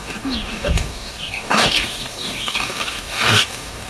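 A dog making two short, sharp sounds about a second and a half apart, the first the louder.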